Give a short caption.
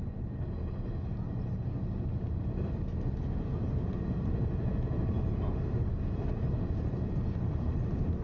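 JR West 485 series electric train running at speed, heard from inside the driver's cab: a steady low rumble of the wheels and running gear on the rails, with a few faint clicks.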